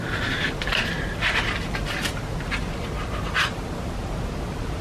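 Light handling noise as a small jewelry gift box is opened and a clear display case is lifted out: a few soft clicks and rustles, the sharpest about a second in.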